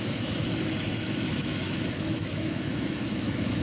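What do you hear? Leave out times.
GE AC4400CW diesel-electric locomotive, with its 16-cylinder GE 7FDL engine, running under power as it leads a coal train past, with a steady loud drone of engine and rolling cars. Three short horn blasts sound.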